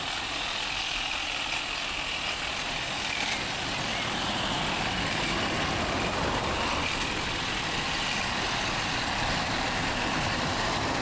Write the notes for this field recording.
A man using a chainsaw in his garden. Cars passing in the street, Recorded with a Zoom H1n.